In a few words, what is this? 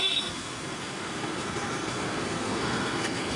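street traffic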